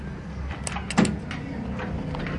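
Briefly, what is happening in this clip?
Scissors snipping excess rubber flash off moulded motorcycle wheel hub rubbers by hand. Irregular short snips and clicks, with a few louder cuts now and then.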